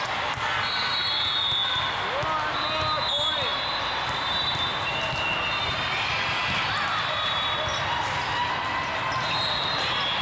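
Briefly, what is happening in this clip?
Steady hubbub of many voices in a large sports hall, with volleyballs thudding against hands and floor from time to time and sneakers squeaking on the court.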